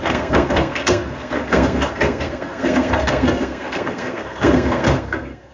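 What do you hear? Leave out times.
Front-loading washing machine drum turning, with wet laundry tumbling and sloshing in an irregular run of soft thuds and swishes.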